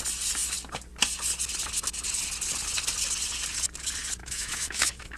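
Fine 800-grit sandpaper rubbed quickly back and forth by hand over the plastic sleeve of a hex L-key, a rapid scratchy hiss of short strokes that wears away the sleeve's embossed size text. The rubbing eases off near the end.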